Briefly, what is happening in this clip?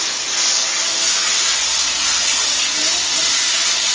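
Water spraying from a hairdresser's hand shower at a backwash basin, rinsing a client's hair.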